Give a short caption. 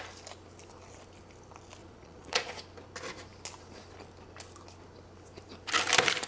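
Close-miked eating sounds: a plastic fork stabbing and scraping fries in paper fry trays, and chewing, with scattered sharp clicks.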